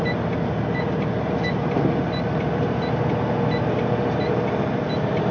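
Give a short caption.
Heavy truck's diesel engine running steadily, heard from inside the cab.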